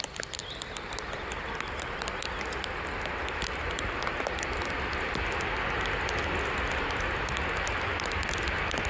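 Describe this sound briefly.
Rain pattering with many sharp ticks over a low rumble.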